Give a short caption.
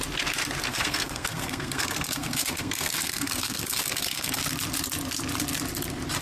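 Burger wrapping paper crinkling and crackling in repeated bursts as burgers are folded into it, over a steady low mechanical hum.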